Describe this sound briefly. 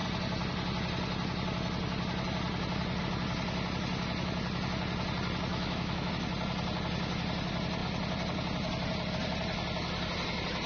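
A single-cylinder horizontal diesel engine, of the water-cooled hopper type, powering a portable sawmill and running steadily with an even chugging beat.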